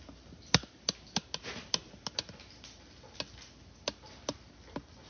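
Hot frying oil in a wok popping and crackling, with about a dozen sharp, irregularly spaced pops, as conch fritters fry.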